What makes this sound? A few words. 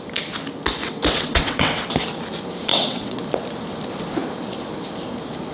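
plastic wrap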